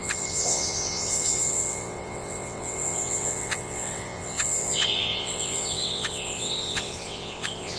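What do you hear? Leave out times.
Birds and insects chirping, with many sharp clicks scattered through.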